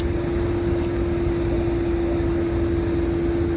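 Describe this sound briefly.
Cement carrier ship's machinery.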